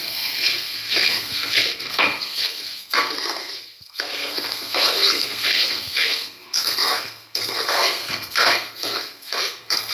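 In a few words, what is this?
spoon stirring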